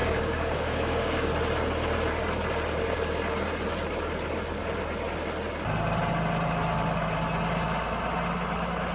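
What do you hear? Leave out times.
Deutz-Fahr Agrotron K100 tractor's diesel engine running steadily as it hauls a Kaweco forage wagon onto the silage clamp and unloads chopped maize.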